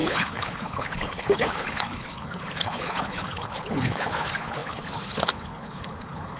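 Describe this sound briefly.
A person swimming through river water: quiet, irregular splashing and lapping.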